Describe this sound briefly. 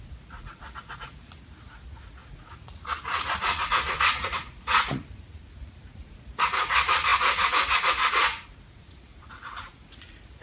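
Hand sanding: sandpaper rubbed in fast back-and-forth strokes over the wooden ribs of a glider wing. It comes in runs of strokes broken by several short pauses.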